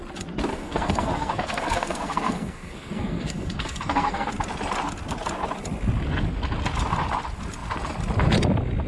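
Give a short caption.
Mountain bike rolling down a dirt forest singletrack, the tyres rumbling and the bike knocking and rattling over bumps and roots. The rider breathes hard in repeated gusts under race effort.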